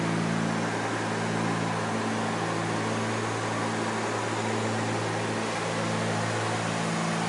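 Cabin noise of a Cessna 310Q twin in flight: the two piston engines and propellers drone steadily under a hiss of rushing air, the drone swelling and fading slightly every couple of seconds.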